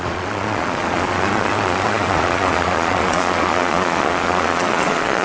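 Mountain stream water rushing steadily over rocks, with a low steady hum underneath that fades out about four and a half seconds in.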